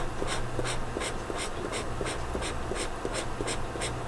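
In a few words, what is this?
marker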